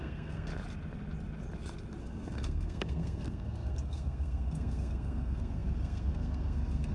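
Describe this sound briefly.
Route bus heard from inside the passenger cabin.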